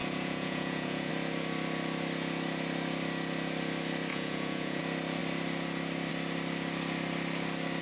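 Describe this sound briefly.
An engine running steadily at one constant speed.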